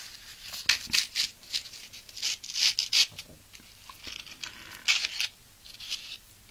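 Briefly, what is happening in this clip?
Matches being struck on a matchbox's striking strip close to the microphone: several bursts of short, scratchy strokes.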